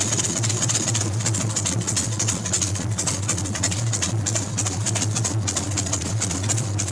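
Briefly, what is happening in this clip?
Big Dog motorcycle's carbureted V-twin engine idling steadily, heard up close at the twin spike air filters.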